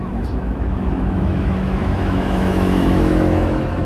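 Street traffic: a motor vehicle passing on the road, its engine hum and tyre noise swelling to a peak about three seconds in and then easing off.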